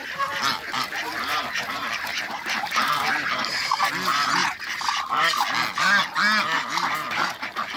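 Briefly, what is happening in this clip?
A flock of domestic geese honking continuously and overlapping, with ducks quacking among them, while the birds crowd round a metal basin of water and splash their bills in it with short knocks and dabbling.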